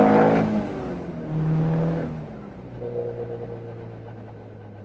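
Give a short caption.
Caterham 310S's four-cylinder Ford Sigma engine, fitted with a lightened flywheel, accelerating hard.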